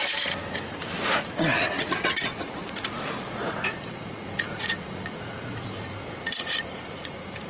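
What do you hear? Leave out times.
Large Wilton steel C-clamp being handled and fitted against an axle truss and housing: scattered metal clinks and rattles.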